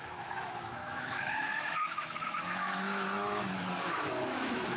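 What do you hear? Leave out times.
Small hatchback slalom car's engine revving up and down again and again as the car slides around, its tyres squealing and skidding on dusty asphalt.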